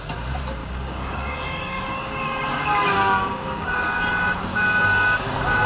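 Car horns honking in a slow-moving car rally over the low rumble of traffic. About halfway in, one horn tone falls in pitch, then several separate steady horn blasts follow.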